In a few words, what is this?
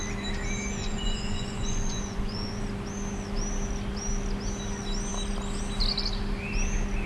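swift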